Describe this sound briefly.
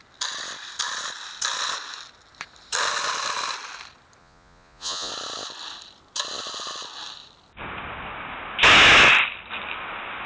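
A homemade compressed-air soda-bottle machine gun firing in a series of short bursts of rushing air as it blows out its pellets.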